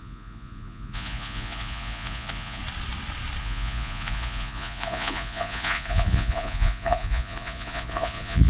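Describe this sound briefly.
Sliced mushrooms sizzling in hot oil in a non-stick frying pan on a portable gas stove, with scattered knocks and clacks of the pan and utensils.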